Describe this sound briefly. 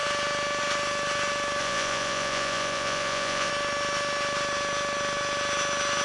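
Challenger II ultralight's engine running steadily at about 6,000 RPM in a climb, heard muffled through the aircraft intercom as an even hum with a high steady whine.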